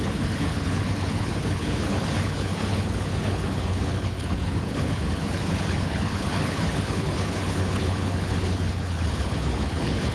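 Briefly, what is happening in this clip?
Morris Minor with a Marina 1300 engine heard from inside the cabin at road speed: a steady low engine drone under tyre and wind noise.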